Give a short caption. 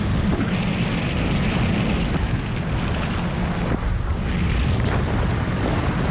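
Heavy wind buffeting on the microphone of a boat running fast, over the steady drone of its outboard motor and the rush of water along the hull.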